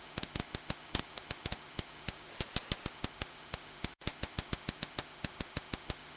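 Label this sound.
bat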